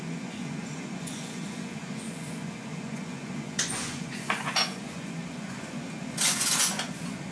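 A metal spoon clinking against a small glass spice jar and the jar knocked down onto a worktop: a few short clinks and taps, a cluster about three and a half to four and a half seconds in and another near the end. Under them runs the steady low hum of an air fryer cooking.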